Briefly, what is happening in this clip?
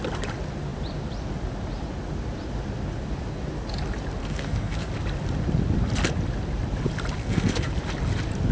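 Water splashing in several sharp splashes as a hooked trout thrashes at the surface and is scooped into a landing net, over a steady rush of wind on the microphone.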